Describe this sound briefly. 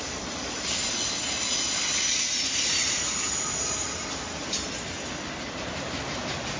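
Freight cars, mostly autoracks, rolling past on a curve: a steady, loud rumble of steel wheels on rail.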